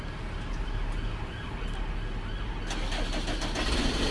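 Alexander Dennis Enviro200 single-deck bus's diesel engine idling steadily after being started. About three seconds in, a rise of hiss and wavering tones joins it.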